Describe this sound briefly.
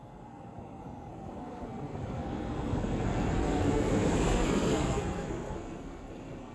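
A class 1142 electric locomotive running light through the station.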